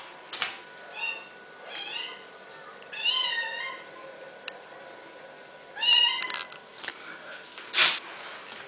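Domestic cat meowing repeatedly, about five calls, the longest one bending up and down in pitch. A sharp knock about seven and a half seconds in is the loudest sound, followed by a brief scuffle.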